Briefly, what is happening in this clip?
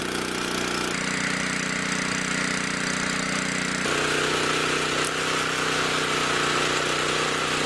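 Small petrol engine of a portable rail drilling machine running steadily, its sound changing abruptly several times between shots.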